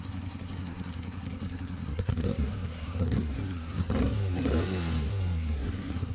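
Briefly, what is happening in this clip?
Honda NC700X's 670 cc parallel-twin engine through a Scorpion Serket stainless slip-on with the dB killer baffle removed.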